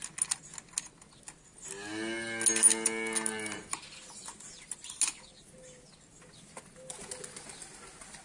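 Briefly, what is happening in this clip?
Light metallic clicks and jingles of a key being handled and turned in a motorcycle's ignition lock.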